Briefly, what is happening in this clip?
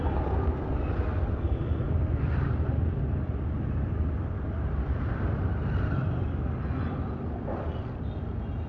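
Steady low rumble of street traffic, with faint, indistinct voices now and then.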